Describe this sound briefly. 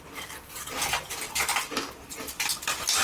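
Refrozen shaved ice being crunched and handled over a stainless steel bowl: scattered clinks and crackles.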